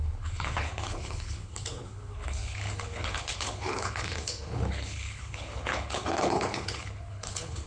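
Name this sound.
book pages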